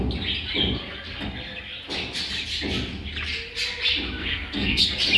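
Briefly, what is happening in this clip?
A flock of budgerigars chattering and chirping busily, with many overlapping calls.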